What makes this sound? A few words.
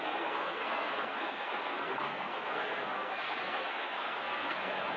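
sewing machine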